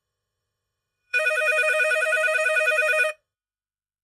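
Telephone ringing: one trilling, warbling ring of about two seconds, starting about a second in.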